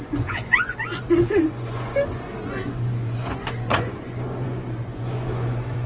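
A small child making high, sliding whiny vocal sounds for the first second and a half, over a steady low hum inside a gondola cabin, with two sharp knocks about four seconds in.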